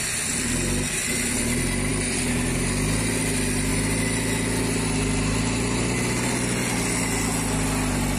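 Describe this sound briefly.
Jeep engine working under load.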